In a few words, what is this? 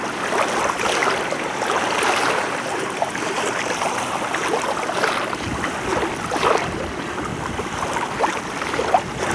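waves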